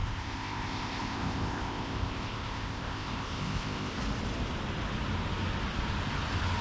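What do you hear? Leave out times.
Street traffic on wet pavement.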